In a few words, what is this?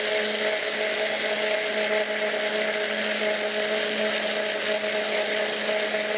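blender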